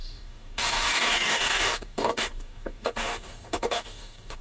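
Cordless drill boring into a wooden board: one continuous run of about a second, its pitch sagging under load, then several short trigger pulses.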